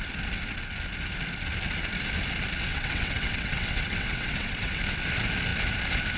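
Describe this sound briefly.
Steady rumble of a vehicle driving at speed beside a moving empty coal train: tyre and wind noise on a vehicle-mounted microphone, mixed with the rolling of the empty coal cars' wheels on the rails.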